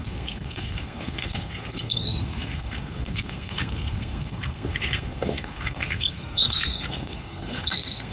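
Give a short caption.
Wood campfire crackling, with sharp irregular pops scattered throughout.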